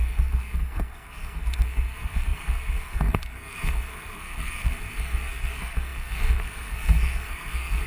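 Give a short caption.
Giant Glory downhill mountain bike ridden fast down a dirt trail: a steady, uneven rumble of wind buffeting and tyres on the dirt, with the bike clattering over bumps.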